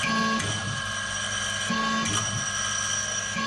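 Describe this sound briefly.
Small CNC vertical mill peck drilling into an aluminium plate: the spindle whines steadily at a high pitch.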